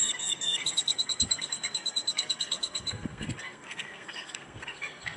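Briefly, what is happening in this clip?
Black-necked stilts calling.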